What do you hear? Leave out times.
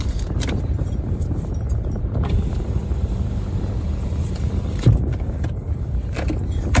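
Steady low rumble of a car cabin with the engine running, under scattered small clicks and rustles of handling close to the microphone.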